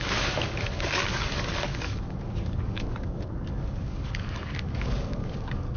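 Plastic trash bag rustling as it is pulled open, for about the first two seconds, then scattered light clicks and rattles of the small cardboard product boxes inside. A steady low rumble runs underneath.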